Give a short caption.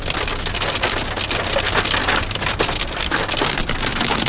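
Heavy rain coming down hard: a dense, steady patter of drops, over a low steady hum.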